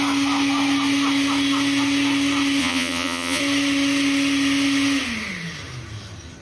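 Countertop blender switched on and running steadily with a constant motor hum and whirr. About five seconds in it is switched off and the motor winds down, its pitch falling as it slows to a stop over about a second and a half.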